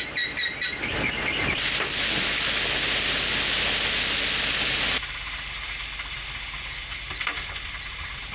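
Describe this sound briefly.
Gravel plant machinery running.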